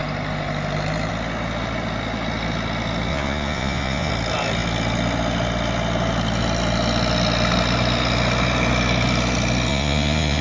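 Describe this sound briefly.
Kubota M7040 tractor's diesel engine running steadily while it works a flooded paddy, growing louder as it comes nearer.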